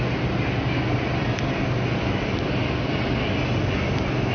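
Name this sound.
mechanical hum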